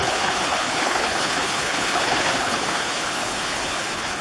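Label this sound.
ambient noise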